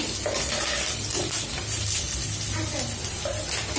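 Small whole fish frying in hot oil in a nonstick pan, sizzling steadily, with repeated clicks and scrapes of a metal spatula turning and lifting them.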